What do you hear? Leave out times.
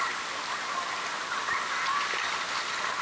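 Shallow creek water flowing and gurgling close to the camera.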